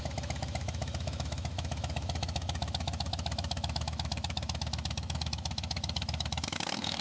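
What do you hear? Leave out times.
2009 Harley-Davidson Softail Custom's Twin Cam 96B V-twin idling steadily through aftermarket Rush mufflers.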